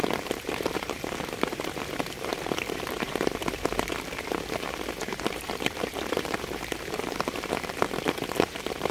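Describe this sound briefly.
Steady rain falling, a dense, even run of individual drop hits with no let-up.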